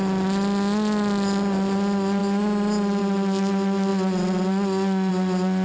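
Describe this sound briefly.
Quadcopter's four Sunny Sky 2216 1250 kV brushless motors and propellers running, heard loud from the camera on board.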